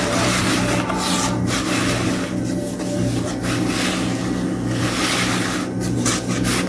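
Plastic stencil wheel being turned inside its cardboard packaging: faint, uneven rubbing and scraping that comes and goes, over a low steady hum.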